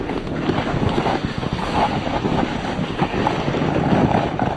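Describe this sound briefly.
Wind rushing over the microphone while a snowboard slides and carves through snow: a continuous rushing hiss whose level rises and dips.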